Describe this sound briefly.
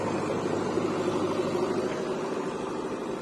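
Diesel engine of a JCB 3DX backhoe loader running steadily, with a tractor's diesel engine running alongside.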